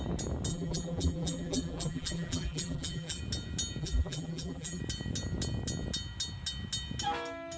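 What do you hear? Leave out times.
KiwiRail DX-class diesel-electric locomotive's engine running as it creeps slowly across a level crossing, with the crossing's warning bells ringing rapidly throughout.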